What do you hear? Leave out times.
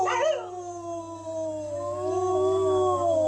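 An Aspin (Philippine native mixed-breed dog) howling along with a man's howl made into his cupped hands: two long wavering howls overlap.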